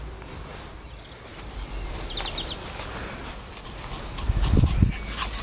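Birds chirping in short runs of quick high notes over a low steady rumble, with a few heavy low thumps near the end.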